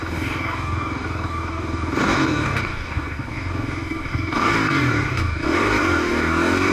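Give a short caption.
Honda CRF450X's single-cylinder four-stroke engine running as the dirt bike is ridden. The throttle is opened in about five rising-and-falling bursts between stretches of steadier running, with scattered knocks and rattles from the bike over rough trail.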